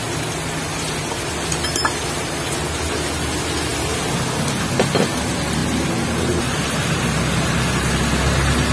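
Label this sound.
metal parts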